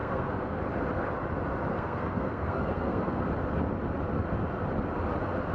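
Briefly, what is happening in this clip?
Passenger train running along the line, heard from a coach window: a steady rush of wheels, rails and wind.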